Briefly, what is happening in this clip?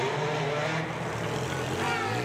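Ferrari 360's V8 engine revving in a tunnel.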